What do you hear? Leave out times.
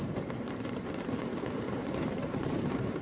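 Fireworks bursting in a rapid, continuous barrage, the bangs overlapping one another.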